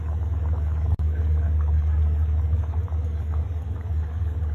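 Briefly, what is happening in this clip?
Fish head curry boiling in a pot on the stove: a steady stream of small bubbling pops and blips over a low steady hum.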